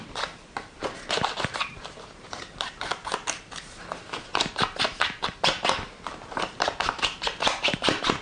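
Paper cutout edges being rubbed against a distress ink pad, a dry scratching of paper on the pad in short strokes that come quicker and more evenly in the second half, about five a second.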